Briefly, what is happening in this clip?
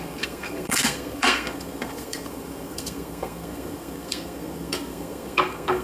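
Spoon and chopsticks clinking and tapping irregularly against a soup bowl and dishes, with quiet chewing between the clinks, over a low steady hum.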